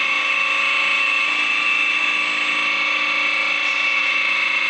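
Hydraulic pump of a 1/14 JDMODEL EC360 V2 RC excavator running with a steady high-pitched electric whine, with no added engine sound, as the boom and arm are raised.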